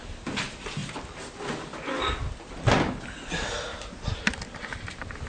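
Large PC tower case being turned around on a tabletop: scuffing and rubbing from the handling, broken by several knocks and clicks.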